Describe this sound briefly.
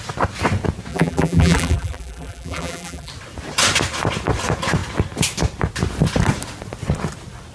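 Fingers scratching and tapping at a microsuede couch cushion: quick, sharp taps and scratches in uneven bursts.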